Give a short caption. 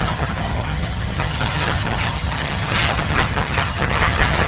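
GWR Collett 2251 class 0-6-0 steam locomotive hauling a passenger train past, its exhaust beats and wheels on the rails getting louder as it nears.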